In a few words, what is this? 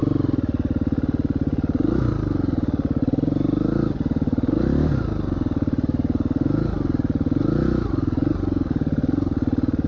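motorcycle engine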